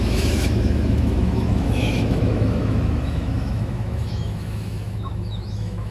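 A low, steady rumble that slowly fades away, with a few faint bird chirps from about four and a half seconds in.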